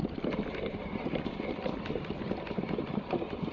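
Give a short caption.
Electric mountain bike ridden along an old railway track over wooden sleepers and gravel ballast: a loud, steady rattle and rumble from the tyres and frame, packed with rapid knocks as the wheels cross the sleepers.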